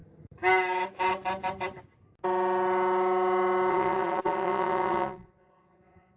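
A plastic vuvuzela blown at one steady pitch: first a quick run of about five short toots, then one long held blast of about three seconds that cuts off about five seconds in.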